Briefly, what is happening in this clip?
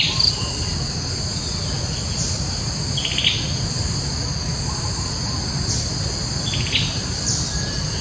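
Steady high-pitched drone of an insect chorus.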